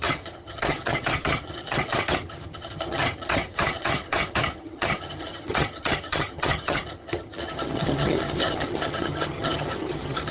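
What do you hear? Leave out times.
Pneumatic upholstery staple gun firing staples into a wooden sofa frame through fabric.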